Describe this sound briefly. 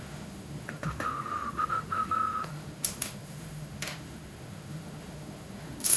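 Loose LEGO plastic pieces clicking and clattering as they are picked out of a pile and set down on a wooden table: a few scattered sharp clicks.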